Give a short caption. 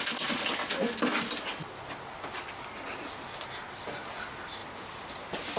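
Hot charcoal embers being stirred and spread in a round metal tray with a metal tool.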